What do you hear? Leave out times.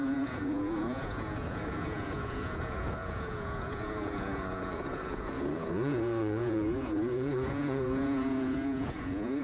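A 250 cc vintage motocross bike's engine under race load, heard from on board, its pitch rising and falling again and again as the rider opens and closes the throttle and shifts through the track's jumps and turns.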